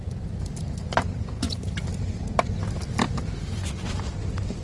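Cast net being handled to pick out small fish: its lead sinkers and mesh give irregular small clicks and clinks, about a dozen, over a steady low rumble.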